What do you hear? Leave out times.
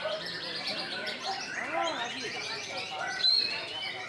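Many caged songbirds singing and chirping over one another.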